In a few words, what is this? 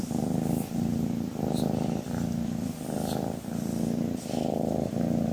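cat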